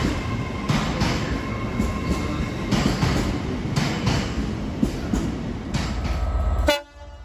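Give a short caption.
A GWR passenger train running past along the platform, with a steady hum and regular clicks of wheels over rail joints.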